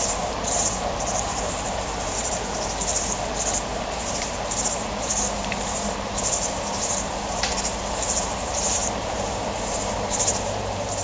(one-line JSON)
{"title": "Negast forest, Sumpfwald, Rügen - Muteswans fly over", "date": "2021-08-06 03:11:00", "description": "It's the wings, the feathers that make the sound\nzoom f4 and array-board with Pui5024 electret capsules", "latitude": "54.38", "longitude": "13.28", "altitude": "2", "timezone": "Europe/Berlin"}